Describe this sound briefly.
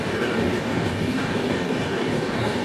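Coaches of a long express passenger train rolling past at speed: a loud, steady rumble of wheels on rail.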